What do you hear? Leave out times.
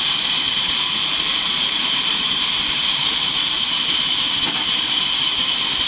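Large vertical band saw of a sawmill running, a steady high-pitched whine over a hiss, unchanging throughout.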